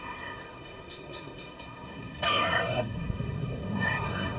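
Domestic cat meowing: three short meows, the middle one the loudest.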